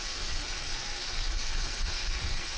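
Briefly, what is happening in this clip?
Steady low hiss of room tone with a faint hum and a few soft low rumbles; no distinct event stands out.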